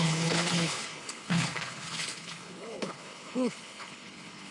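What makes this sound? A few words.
tree falling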